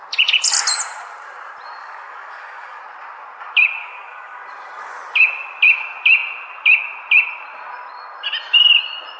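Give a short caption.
Songbirds singing.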